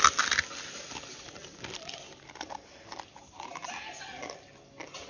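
A bite into a block of dry, uncooked instant noodles: a loud crunch at the start, then quieter crunchy chewing.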